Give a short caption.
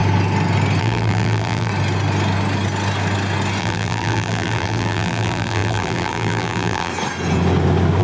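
Truck-mounted borewell drilling rig running: a loud, steady heavy engine and air-compressor drone under a constant hiss as it drills the bore.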